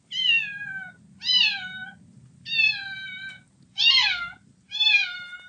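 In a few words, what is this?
kitten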